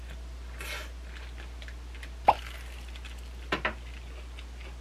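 Close-miked eating sounds: a brief crackle about a second in, a sharp click halfway through that is the loudest sound, and two quick clicks a little later, over a steady low hum.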